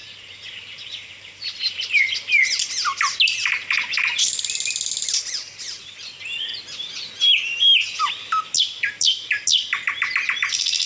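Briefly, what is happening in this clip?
Songbirds chirping and singing.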